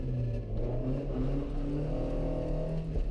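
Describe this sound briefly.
Honda CRX engine heard from inside the cabin, revving up and falling back again and again as the car accelerates and slows through the cones.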